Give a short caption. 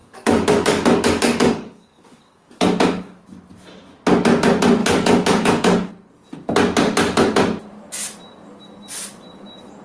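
A rubber mallet tapping in quick runs of blows on the top rail of an old wooden spindle frame, knocking the rail loose from the turned spindles' dowel ends.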